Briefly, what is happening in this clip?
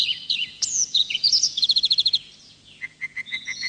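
High-pitched chirping animal calls.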